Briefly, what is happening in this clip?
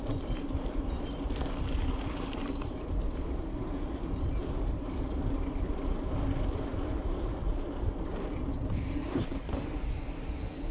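Riding noise from a bicycle on the move: wind rumbling on the microphone and a steady hum, with a few abrupt changes.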